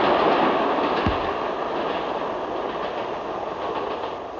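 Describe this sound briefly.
A train rattling past.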